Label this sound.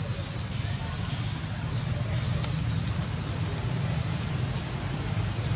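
insects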